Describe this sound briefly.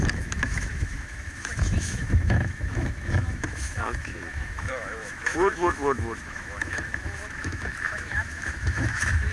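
Outdoor ambience with irregular low rumbling and rustling and a steady high hum throughout.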